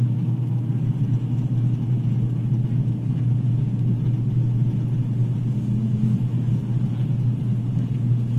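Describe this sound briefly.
Honeybee colony hum recorded at a beehive and band-pass filtered on an iPhone equalizer centred at 250 Hz: a steady low hum that starts suddenly. It is fairly steady, with no warble of the kind an apidictor listens for as a sign of a coming swarm.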